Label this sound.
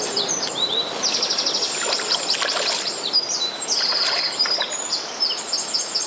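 songbird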